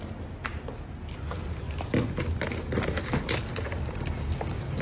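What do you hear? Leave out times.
Handling noise.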